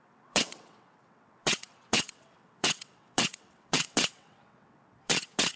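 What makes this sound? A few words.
airsoft pistol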